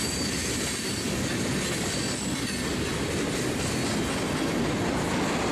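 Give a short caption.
Freight cars of a long train rolling past close by: a steady rumble of steel wheels on rail, with high-pitched wheel squeal coming and going.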